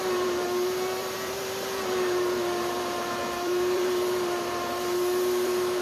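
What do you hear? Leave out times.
Shop vac running steadily with a high motor whine.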